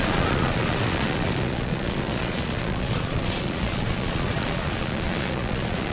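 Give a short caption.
Hurricane-force wind of a hurricane's back eyewall blowing in a steady, dense rush of noise that never lets up.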